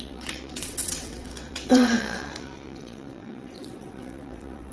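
Close-miked eating of seafood: a scatter of small clicks and crunches as shell is cracked and food chewed. About two seconds in, a short hummed 'mm' from the eater, falling in pitch.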